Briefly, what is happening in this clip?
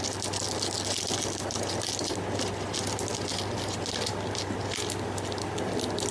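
Clear plastic wrap and thin ribbon crinkling and rustling in the hands as a bow is tied.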